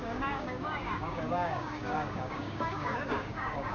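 Voices talking at a busy market food stall, several people overlapping, over a steady low hum and general background noise.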